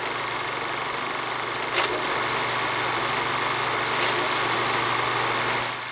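Steady rushing hiss of skis running through powder snow and air moving past a helmet-mounted action camera, with a few faint knocks.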